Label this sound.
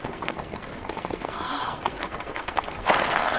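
horse hooves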